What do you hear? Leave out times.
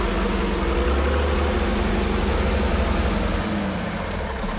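Praga V3S trial truck's engine working through an off-road section, its revs rising and falling.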